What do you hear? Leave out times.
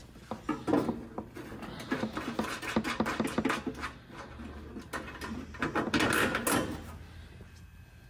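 Hands working at the nuts on the metal bottom panel of an espresso machine.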